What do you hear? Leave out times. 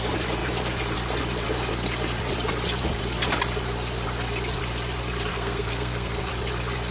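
Water trickling steadily through an aquaponics system, over a low steady hum. A few short clicks break through.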